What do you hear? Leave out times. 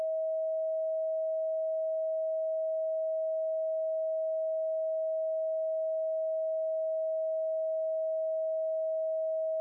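A steady 639 Hz pure sine tone, one unchanging pitch with no overtones, held throughout.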